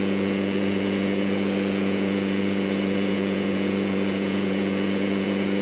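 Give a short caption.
Yamaha R1's inline-four engine running at a steady, even pitch while the motorcycle cruises, over a constant hiss of wind and road noise.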